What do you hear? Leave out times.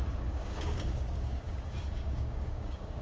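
Semi truck's diesel engine and road noise heard from inside the cab while driving.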